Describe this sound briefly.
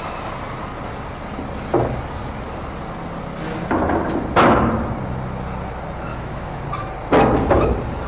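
Cars being driven off a docked car ferry: a series of heavy clanks and thumps, about six over the stretch.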